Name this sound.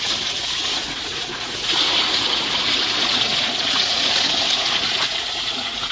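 pouring water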